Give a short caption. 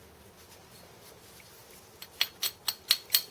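Flintknapping: sharp strikes of a percussion tool on a spall of Fort Hood flint held in a gloved hand, knocking off flakes to rough out a scraper blank.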